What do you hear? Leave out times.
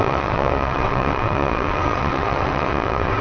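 Berlin U-Bahn train running at speed, heard from inside the car: a steady rumble of wheels and running gear with a thin, steady high whine.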